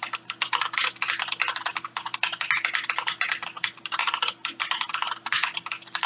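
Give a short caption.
Continuous fast typing on an Atreus62 mechanical keyboard with Gateron Red linear switches and PBT keycaps: a dense clatter of keystrokes, broken by three brief pauses.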